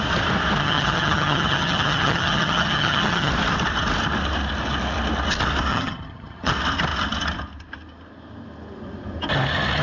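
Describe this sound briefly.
Outlaw dirt kart engine at racing speed heard from on board, its pitch rising and falling as it is throttled on and off through the corners.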